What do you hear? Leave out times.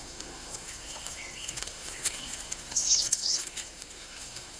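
Small songbirds chirping.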